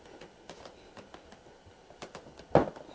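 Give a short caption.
Vinyl wrap film being handled and pressed down by hand on a snowmobile's metal tunnel: faint rubbing with a few sharp clicks and taps.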